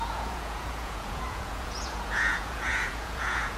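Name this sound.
magpie robin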